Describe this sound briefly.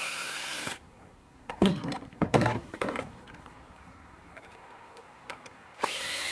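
Cordless drill driving out screws from a plastic foot-massager housing in several short runs.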